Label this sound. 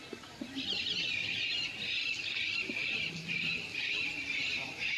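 birds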